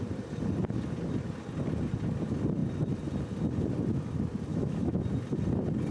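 Wind buffeting the microphone: a loud, steady, rough low rumble.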